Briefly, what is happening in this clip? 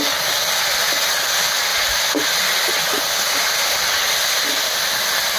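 Moist shredded banana stem sizzling in hot mustard oil in a karai, a loud, steady hiss, stirred by hand.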